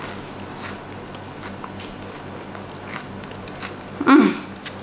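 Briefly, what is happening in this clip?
A person chewing a bite of crispy fried spring roll with the mouth closed, with faint crunches now and then.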